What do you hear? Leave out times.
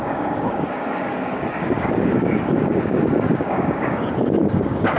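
Harsh bird calls, repeated many times, over outdoor background noise.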